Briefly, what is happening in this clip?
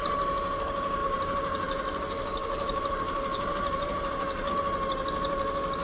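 Traxxas TRX-4 RC crawler's electric motor and geared drivetrain whining steadily as it crawls.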